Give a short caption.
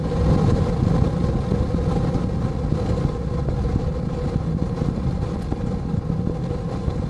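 Steady engine and road noise of a moving car, a low rumble with a steady hum.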